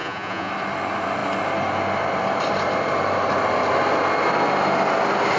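Massey Ferguson 8670 tractor pulling a Krone ZX450GD loader wagon, driving up and passing close by. Its engine hum grows steadily louder as it nears, with tyres rolling over the mown grass.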